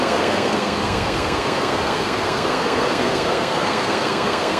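Heavy rain falling, a steady, loud, even hiss with no letup.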